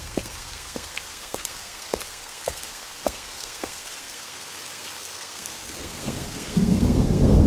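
Steady rain with scattered louder drop hits. About six seconds in, a long, low roll of thunder builds and fades.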